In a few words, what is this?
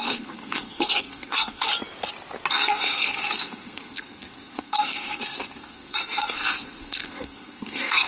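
spoon and dish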